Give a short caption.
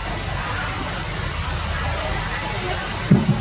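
Steady outdoor background hiss.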